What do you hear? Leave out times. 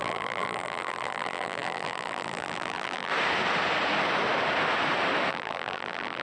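Airbus A320 airliner's jet engines at takeoff power.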